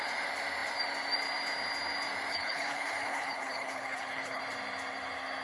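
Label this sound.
RC excavator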